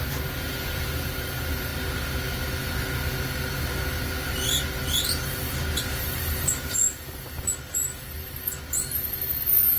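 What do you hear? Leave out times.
CNC gang tool lathe running a machining cycle: a steady whine from the spindle and drives that dips and rises in pitch several times as the spindle changes speed.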